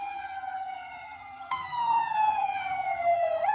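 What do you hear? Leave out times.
Fire truck sirens wailing as the apparatus pass. One siren slides slowly down in pitch.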